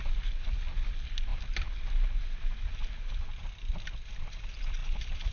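Steady low rumble of wind buffeting a GoPro action camera's microphone, with a few scattered light clicks and rattles.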